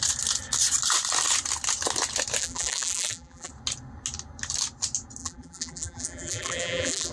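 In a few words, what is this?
foil wrapper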